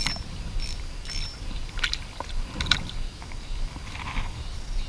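A spinning reel being cranked, with a soft tick about twice a second during the first second and a half, over water sloshing against the camera. A small hooked fish splashes as it skitters across the surface toward the angler.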